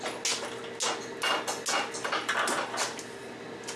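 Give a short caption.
Steel gantry-crane parts knocking and clanking irregularly as they are fitted together.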